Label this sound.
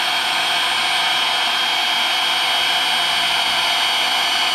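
heat gun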